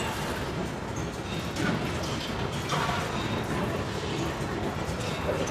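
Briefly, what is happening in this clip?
Busy gym room sound: indistinct background voices with scattered clanks and knocks of weights and machines.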